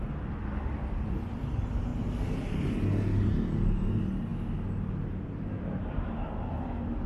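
Street ambience of road traffic: a steady rumble of cars on the road, with a vehicle passing and swelling louder about halfway through.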